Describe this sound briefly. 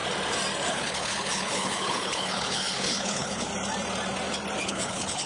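Caterpillar D7 crawler tractor's diesel engine idling steadily.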